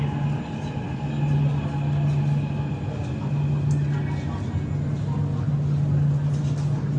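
Metro train pulling into the station and coming to a stop, a steady low hum under the station's noise, with passengers' voices in the background.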